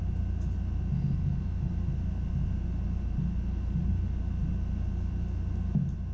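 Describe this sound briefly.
Steady low mechanical rumble with a faint steady high whine, and soft irregular bumps over it.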